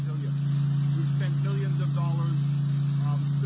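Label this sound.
engine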